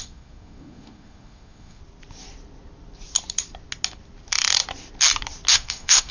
Socket spanner being used
metal, ratchet, socket, spanner, wrench